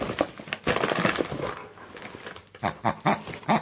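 A husky-malamute rummaging with his nose in a cardboard parcel: breathy, noisy sounds in the first half, then a run of crinkles and clicks from paper and cardboard being pushed about.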